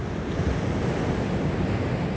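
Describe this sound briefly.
A quiet stretch with a few faint high chirps.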